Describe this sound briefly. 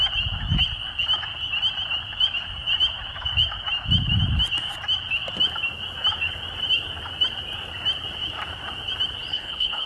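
A dense chorus of frogs calling steadily: many overlapping high-pitched trilling calls that merge into one continuous pulsing sound.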